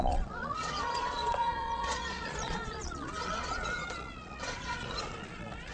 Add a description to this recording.
Ambiance recording from the set: Verano en la Ciudad del Rio.